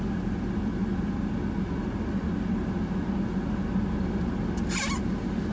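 Steady low hum of a car heard from inside its cabin. Two short noises come near the end.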